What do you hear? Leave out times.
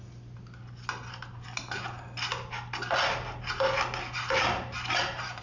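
Metal scraper blade scraping along a shower-wall joint, prying off old, peeling silicone sealant. Irregular scrapes and metallic clicks.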